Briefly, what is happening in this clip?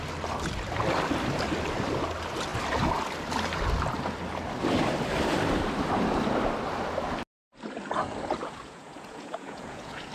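Sea kayak being paddled.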